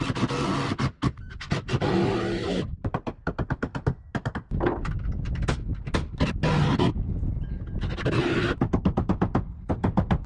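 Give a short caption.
Carpentry work: scraping and repeated sharp knocks, starting and stopping abruptly.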